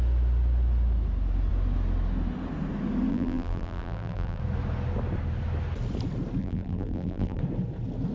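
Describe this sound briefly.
Sport-fishing boat's engine running at speed with a steady low drone.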